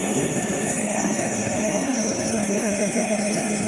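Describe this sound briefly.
Hotpoint Aquarius WML540G washing machine winding down: a high motor whine slowly falls in pitch over a steady hum as the sound eases off.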